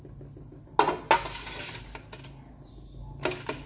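A metal utensil knocking and scraping against a mixing bowl as thick brownie batter is worked out into a baking pan: a pair of sharp clinks about half a second in followed by a rasping scrape, and two more knocks near the end.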